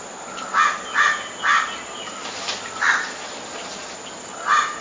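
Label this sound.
animal calls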